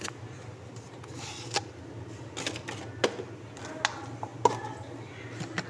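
Plastic kitchenware being handled on a wooden shelf: a few light clicks and knocks as a blender jar and a plastic cup are moved and set down, over a steady low hum.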